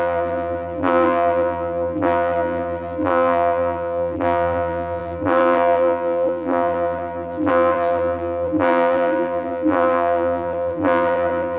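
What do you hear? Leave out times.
The Lullusglocke, an eleventh-century church bell, swinging and ringing alone.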